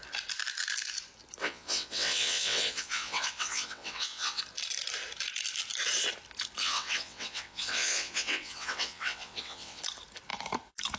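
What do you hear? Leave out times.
A person biting and chewing saucy food up close.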